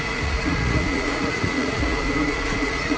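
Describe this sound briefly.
Elegoo FDM 3D printer running a print: its cooling fans whir steadily with a constant high whine, while the stepper motors driving the print head and bed buzz in irregular spurts underneath.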